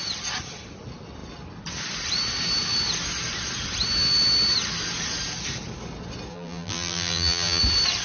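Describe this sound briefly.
DAHAN LF-G3015 laser tube cutting machine cutting round steel tube.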